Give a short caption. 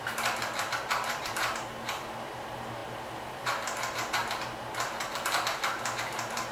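Bursts of rapid dry crackling and clicking from a mother rat in her nest of shredded paper bedding.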